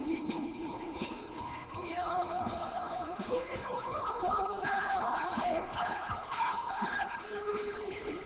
豐年公園, Beitou, Taipei City - Community party
Community party, Sony PCM D50 + Soundman OKM II